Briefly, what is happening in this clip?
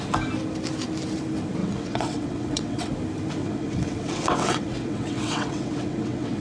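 Kitchen handling sounds.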